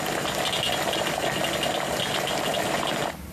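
A pot of food simmering on a kitchen stove, a steady soft bubbling and crackling that stops abruptly about three seconds in.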